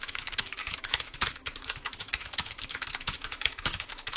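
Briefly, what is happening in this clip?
Fast, continuous typing on a Logitech G915 TKL low-profile mechanical keyboard with clicky (GL Clicky) switches: a dense stream of key clicks.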